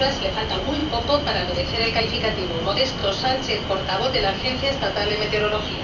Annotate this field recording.
standing in a front of an old, cluttered convenience store with some basic goods. radio playing. Old lady coming out form the store surprised and uneasy seeing a man pointing a recorder in her direction. asking some questions. car departing. (sony d50)